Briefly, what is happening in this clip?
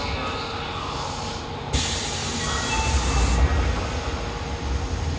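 Eidan 7000 series subway train running, with a steady low rumble of wheels and running gear.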